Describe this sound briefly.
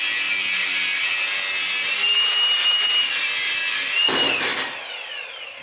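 Angle grinder with a cutting disc cutting through a steel frame tube.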